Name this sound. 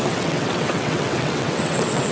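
water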